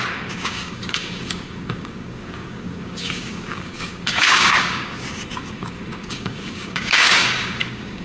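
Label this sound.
page turning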